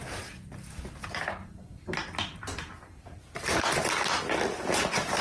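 A spoon digging into a paper flour bag, the stiff paper crinkling and rustling and the spoon scraping through the flour, in irregular bursts that get busier in the second half.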